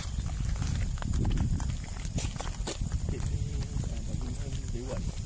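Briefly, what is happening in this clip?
Footsteps and handheld-camera handling noise while walking along a paved road.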